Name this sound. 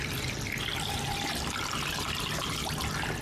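liquid pouring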